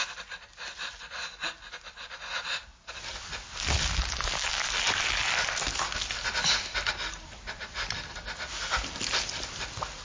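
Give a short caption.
A man panting heavily after the strain of the effort, his ragged breaths starting with a short pained moan.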